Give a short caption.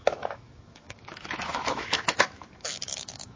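Handling noise close to the microphone: scattered clicks, taps and rustles as fingers move over the phone.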